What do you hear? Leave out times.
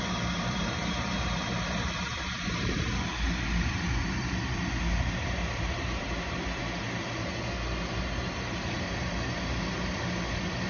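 Lennox rooftop unit's gas-heat combustion air inducer motors running with a steady low hum, in the pre-purge before the burners light.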